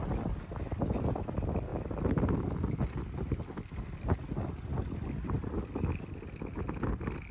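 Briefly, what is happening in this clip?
Wind buffeting the microphone of a moving bicycle rider, gusting unevenly, over a low rumble from the bike rolling across brick paving.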